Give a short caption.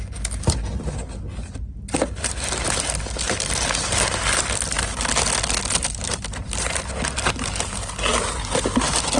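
Tissue paper rustling and crinkling as it is unfolded and pulled off a pair of leather sandals in their shoebox.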